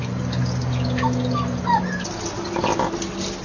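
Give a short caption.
Maltese puppies' short high squeaks and whimpers.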